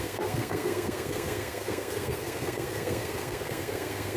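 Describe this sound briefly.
A steady low hum.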